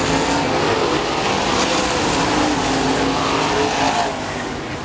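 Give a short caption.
Several sprint car engines racing around an oval track, a loud continuous engine note whose pitch keeps rising and falling as the cars accelerate down the straights and lift for the turns.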